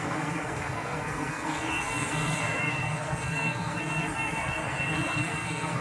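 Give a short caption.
Steady rush of rain and water on a flooded street, with a motorcycle engine running as it rides through the water.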